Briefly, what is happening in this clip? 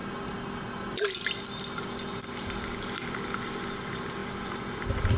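Oil in a cooking pot crackling.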